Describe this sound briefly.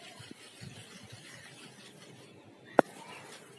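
Clumps of dry red sand crumbling in the hands and sifting down onto loose sand: a soft, gritty rustling made of many short scrapes.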